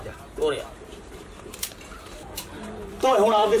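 Spoken dialogue: a short phrase at the start and another near the end, with a quieter pause and a couple of faint clicks between.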